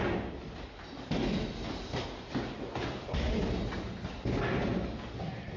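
Irregular sharp thuds of boxing sparring: punches landing on gloves and a body protector, and feet on the ring floor, about six in all, each echoing briefly in the room.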